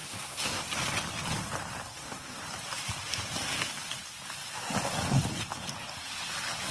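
Dry, twiggy scrub crackling and scraping against clothing and pack as a person pushes through it on foot, with heavy footsteps thudding a few times about four and a half seconds in.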